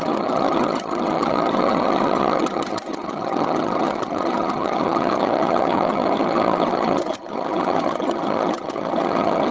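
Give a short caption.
Home-built milling machine running steadily, its washing-machine motor turning an end mill that cuts around the thin tin wall of a fish can, making a continuous grinding whir.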